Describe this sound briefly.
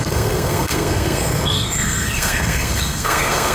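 A metal spoon clicking and scraping against a small ceramic cup and bowl in a quick irregular run as a thick cream is spooned out. Before this, faint bird chirps sound over a quiet outdoor background.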